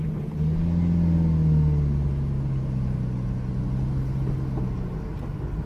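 Car engine and road noise heard inside the moving car's cabin. The engine note rises a little about half a second in, then eases back and holds steady.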